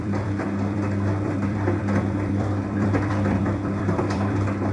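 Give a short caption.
Daewoo DWD-FT1013 front-loading washing machine turning its drum during the softener rinse.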